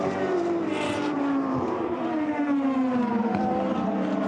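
GT500 race car's V8 engine running at high revs, its note falling slowly and steadily in pitch over several seconds.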